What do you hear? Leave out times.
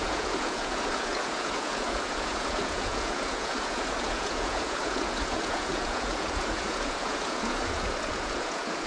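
Shallow mountain river rushing steadily over rocks and riffles.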